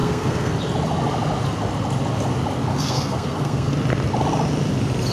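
Street ambience: a steady low hum of traffic, with a few faint short chirps.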